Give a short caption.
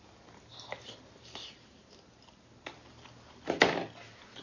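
Close-miked chewing and wet mouth sounds of someone eating seafood boil in butter sauce, with scattered clicks and smacks as shellfish meat is pulled from the shell.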